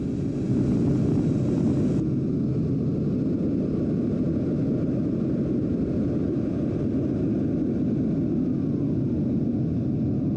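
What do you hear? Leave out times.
Wind rush and electric ducted fan noise from a Freewing A-10 RC jet with 90 mm fans in fast, low flight, picked up by a camera inside its cockpit.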